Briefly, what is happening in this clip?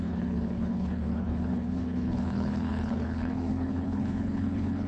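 ATV engine running steadily while riding.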